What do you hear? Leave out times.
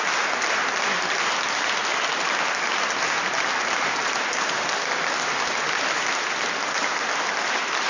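Large audience applauding steadily, many hands clapping together.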